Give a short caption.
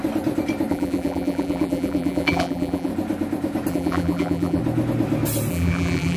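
An engine running, steady with a fast pulsing beat.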